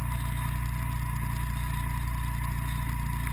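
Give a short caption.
A road vehicle's engine and road noise at steady cruising speed: one unbroken drone with no change in pitch or loudness.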